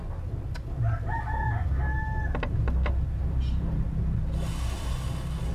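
A rooster crows in the background, one held call about half a second in, followed by two sharp metallic clicks. From about two-thirds of the way in, a hot soldering iron pressed onto the brass joint sizzles steadily for under two seconds, then stops.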